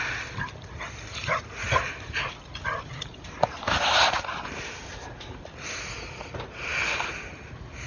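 A dog panting and sniffing at close range in a few breathy bursts, the strongest about three and a half seconds in, with light clicks and rustles in dry grass and leaves.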